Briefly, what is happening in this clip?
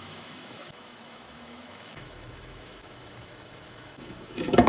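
Tomato sauce simmering quietly in a clay tajine, a faint steady sizzle.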